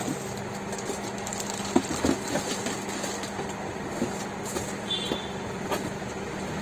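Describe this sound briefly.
Cardboard box and plastic wrapping being handled while a mixer grinder is unpacked: scattered knocks, rustles and crackles over a steady background hum.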